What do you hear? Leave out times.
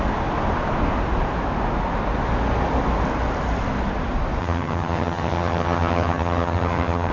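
Street traffic: cars, vans and trucks driving past on a busy road, a steady wash of engine and tyre noise with single vehicles swelling in as they pass.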